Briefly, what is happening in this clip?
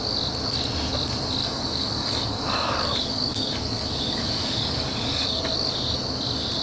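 Crickets chirping steadily.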